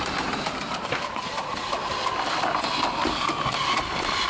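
Model Trevithick Puffing Devil locomotive running along, its working mechanism clicking rapidly and evenly over a faint steady whine.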